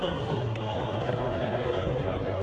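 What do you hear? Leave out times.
A basketball bouncing on a hardwood gym floor as it is dribbled, over the steady background noise of an indoor game with faint voices.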